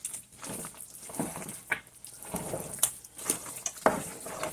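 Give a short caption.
Spoon stirring a thick peanut and bitter-leaf sauce in a pot, with wet stirring sounds in irregular strokes, as the bitter leaves are mixed in.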